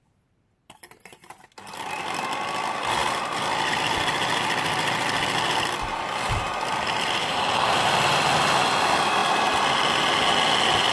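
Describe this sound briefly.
Electric hand mixer with twin wire beaters running in a stainless steel bowl, whipping an egg batter.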